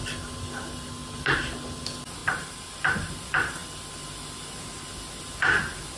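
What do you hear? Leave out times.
Kitchen utensils clicking and tapping irregularly, about twenty sharp taps, some ringing briefly.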